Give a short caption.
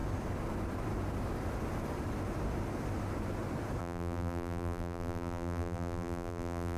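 Heavy ocean surf breaking over a rocky shore: a continuous low rush of waves with no single crash standing out.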